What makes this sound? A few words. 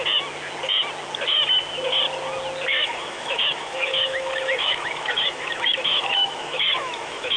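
animal call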